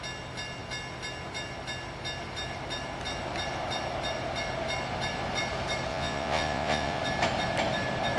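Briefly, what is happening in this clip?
Level crossing warning bell ringing over and over in an even rhythm.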